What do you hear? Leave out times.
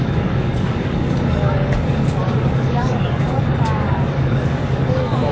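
Airliner cabin noise: the steady low drone of the engines and airflow heard from inside the cabin, with faint passenger voices in the background.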